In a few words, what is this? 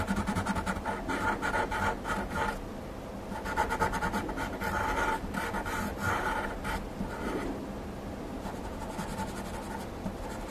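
pencil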